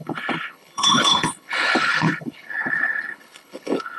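Solder reel and soldering tools handled on a workbench: a sharp clink about a second in, then a few short rustles and handling noises.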